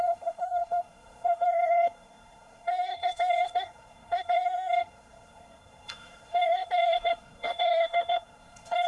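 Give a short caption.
Morse code (CW) from a Xiegu X-6100 transceiver: a steady single-pitch beep keyed on and off in dits and dahs.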